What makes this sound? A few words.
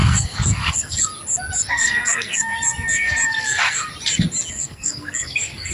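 bird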